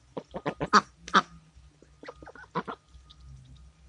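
Domestic ducks quacking: a quick run of short quacks in the first second and a half, then a few more about two and a half seconds in.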